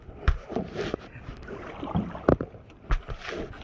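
Canoe paddles stroking through lake water beside a wooden canoe, with a few sharp wooden knocks of paddle against the hull.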